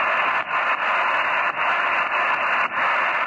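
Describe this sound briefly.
HF shortwave receiver tuned to 8122 kHz with no one transmitting: a steady hiss of static and band noise with frequent brief dips.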